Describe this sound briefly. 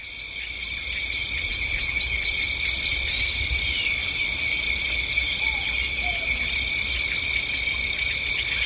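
Insect chorus.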